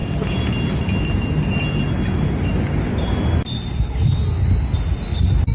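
Small metal chimes tinkling in quick, irregular strikes through the first half, over a steady low outdoor rumble, followed by one held high ringing tone.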